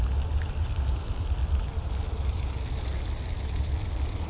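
Wind buffeting the camera microphone: a low, unsteady rumble that rises and falls throughout.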